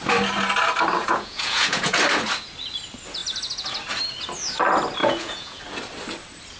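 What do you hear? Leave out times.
Scattered knocks and rustling of things being handled.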